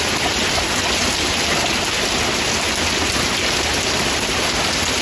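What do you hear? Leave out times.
Heavy rain falling steadily: a dense, even hiss of rain with many small drop ticks through it.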